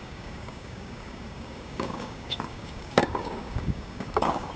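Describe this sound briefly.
Tennis rally on an outdoor hard court.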